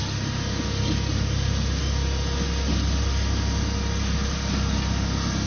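Miniature railway train hauled by the locomotive No. 2000 Mighty Max, running steadily: a constant low rumble with a faint steady hum over it.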